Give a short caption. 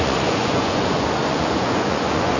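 Ocean surf breaking and washing up a sand beach: a steady rush that swells and eases slowly.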